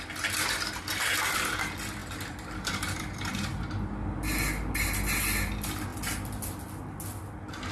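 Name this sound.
clothes hangers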